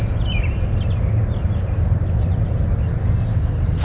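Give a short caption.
Small birds chirping in short repeated calls over a steady low rumble.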